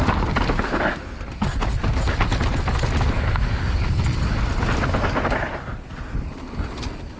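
Mountain bike rattling down a rough downhill trail: rapid knocks and clatter from tyres over rocks and roots and from the chain and frame, over a low rumble of wind buffeting the microphone. It eases off briefly about a second in and again for a moment near the end.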